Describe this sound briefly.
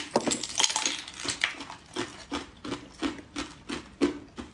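Thin ice being bitten and chewed: a rapid run of crisp cracks and crackles as thin ice shells snap between the teeth.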